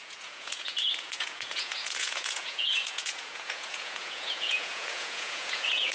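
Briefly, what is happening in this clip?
Dry sticks and twigs being handled and laid over a fire, giving many sharp clicks and small snaps, while birds chirp over and over in the background.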